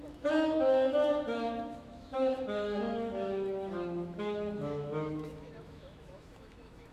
Saxophone player under Denesmouth Arch, Central Park.
New York, USA